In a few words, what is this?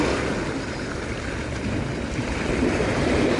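ocean surf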